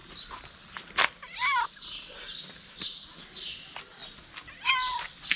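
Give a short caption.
Birds chirping over and over in short, high, downward-sweeping notes.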